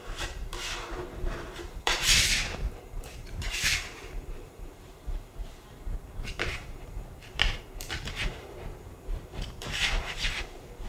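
Plastic card scraping across wet protective film on a setting board, squeegeeing water out from under the sheet: a string of short scraping strokes at uneven intervals.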